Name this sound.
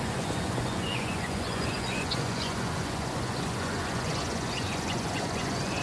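ambience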